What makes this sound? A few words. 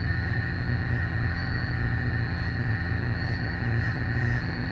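cricket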